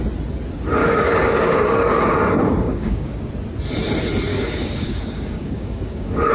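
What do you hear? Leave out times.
A woman breathing deeply.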